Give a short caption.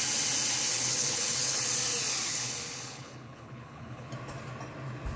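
Electric burr coffee grinder running, grinding coffee beans with a steady, loud whir.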